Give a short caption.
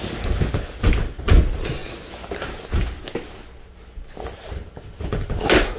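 A door being shut and locked: a series of knocks and clicks from the door and its lock.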